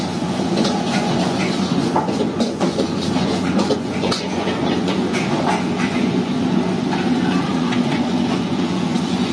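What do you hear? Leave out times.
A metal spatula and ladle scrape and clank against a wok again and again over a steady roar and hum from the gas wok burner and the exhaust fan above it.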